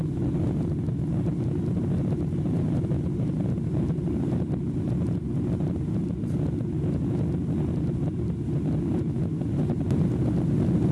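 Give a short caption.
Steady cabin noise of a Boeing 777-300 airliner in flight, heard from a window seat: a low, even rumble and rush of engines and airflow as the aircraft climbs through cloud.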